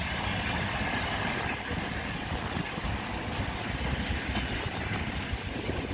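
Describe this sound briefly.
Freight train rolling past.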